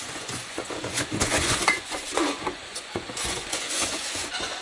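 Tableware and a drink bottle being handled on a table: an irregular string of light clinks, knocks and clatter that dies away shortly before the end.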